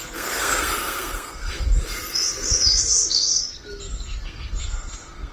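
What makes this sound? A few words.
bird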